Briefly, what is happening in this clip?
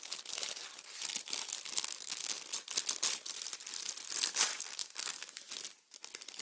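Clear plastic wrapping on a Panini trading-card multipack crinkling and crackling as it is handled and pulled open.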